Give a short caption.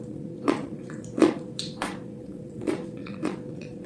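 Close-up crunching and chewing of dry, powdery white edible clay (Jasmin) as bites are taken and ground between the teeth. The sharp crunches come in two bursts of about a dozen each, with softer chewing between them.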